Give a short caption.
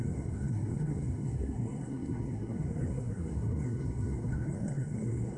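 Steady cabin noise of a Boeing 737-800 on its descent to land: the low rumble of its CFM56-7B engines and airflow, heard from a window seat over the wing, with a few faint steady tones.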